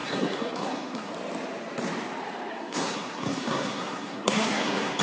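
A volleyball being served and played: several sharp smacks roughly a second apart, each echoing in a large sports hall.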